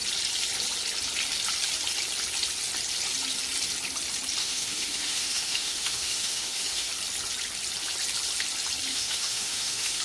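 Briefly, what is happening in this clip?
Whole catfish in fish-fry coating deep-frying in a pan of hot oil: a steady sizzle with fine crackling.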